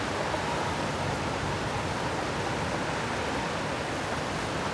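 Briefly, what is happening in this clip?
Swollen creek floodwater rushing through the dam culverts and down the channel, a steady, unbroken rush of running water.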